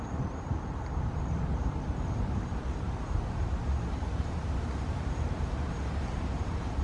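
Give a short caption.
Steady background of distant road traffic, with an insect chirping in a thin, high, pulsing tone.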